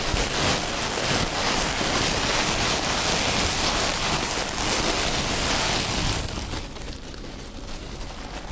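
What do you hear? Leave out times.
Gloved hands squeezing and shaking a small cardboard box of white foam packing pieces close to the microphone, giving a dense crackling rustle.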